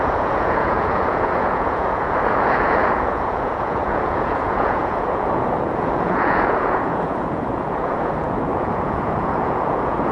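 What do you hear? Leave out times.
Wind rushing over the camera's microphone in paragliding flight.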